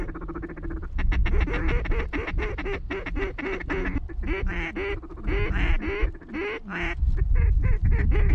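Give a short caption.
Ducks quacking and chattering in fast, continuous runs of calls.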